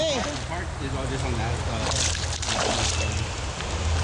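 A hooked smallmouth bass splashing at the surface of a river while being played on a rod, with sudden splashes about two and three seconds in, over a steady low rush of moving water.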